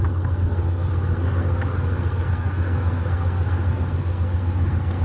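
Vehicle engine idling: a steady, even low hum.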